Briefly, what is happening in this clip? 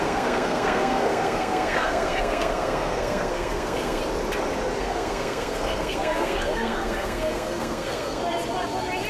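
New York City subway train running in the station: a steady rumble.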